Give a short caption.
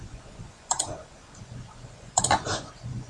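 A computer mouse clicking: a handful of faint clicks at irregular intervals.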